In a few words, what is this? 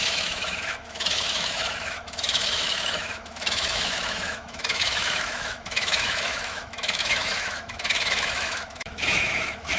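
wood lathe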